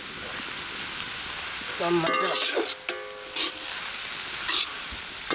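Sliced tomatoes sizzling as they drop into hot oil with shallots in an iron kadai. From about two seconds in, a steel ladle stirs the mix, scraping and knocking against the iron pan with short metallic rings.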